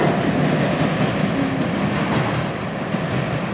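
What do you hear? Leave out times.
Freight train of loaded covered hopper cars rolling past close by, a loud, steady noise of steel wheels on the rails.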